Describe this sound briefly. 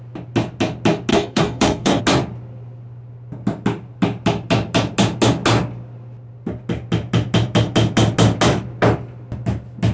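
A hammer driving small nails into the thin back panel of a flat-pack bookcase.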